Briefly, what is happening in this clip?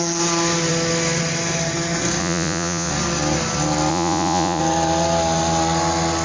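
Small two-stroke brush-cutter engine driving an RC model speedboat, running at high revs. Its pitch dips and climbs back several times as the throttle is eased and opened again.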